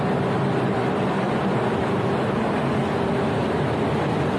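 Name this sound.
engine room machinery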